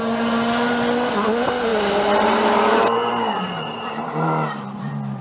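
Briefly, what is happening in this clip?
Rally cars driven flat out on a gravel special stage, engines revving high and climbing in pitch through each gear, with sharp drops and re-climbs as the drivers lift, brake and shift for corners. Several short passes follow one another.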